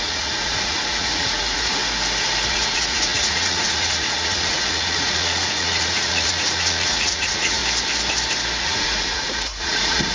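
Steady whirring of a Ninja Foodi Grill's fan as the grill preheats, with a faint rattle of garlic salt shaken from a plastic shaker through the middle of it.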